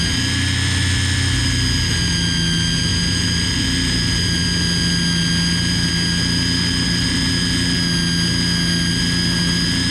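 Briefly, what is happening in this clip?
Ryobi string trimmer running at full speed.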